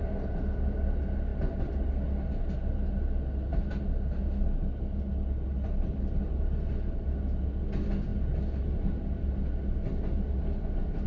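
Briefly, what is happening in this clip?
Steady rumble of a KiHa 182-500 diesel railcar heard from inside the passenger cabin in a tunnel: wheels rolling on the rails together with the low steady drone of its underfloor DML30HSJ twelve-cylinder direct-injection diesel, with the power off as the train coasts, and a few faint clicks.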